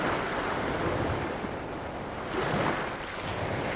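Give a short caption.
Small Baltic Sea waves breaking and washing in over a pebble beach.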